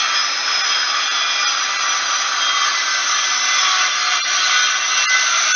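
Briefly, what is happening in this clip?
Corded circular saw running and cutting through a wooden board.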